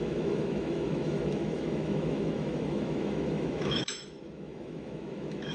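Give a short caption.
Steady roar of a blacksmith's forge heating a steel bar.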